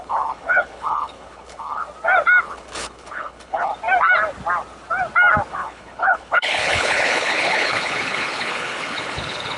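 Snow geese honking: a run of short calls, several overlapping, loudest in the middle. About six seconds in, the calls cut off and a steady hiss takes over.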